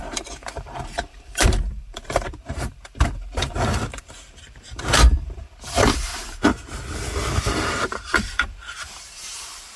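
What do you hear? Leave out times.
Plastic centre console trim around a Volkswagen Polo Mk4's handbrake lever being unclipped and lifted off.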